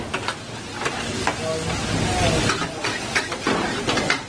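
Beef and onions stir-frying in a steel pan over a high gas flame: a steady sizzle and hiss, with the metal ladle scraping and clinking against the pan many times.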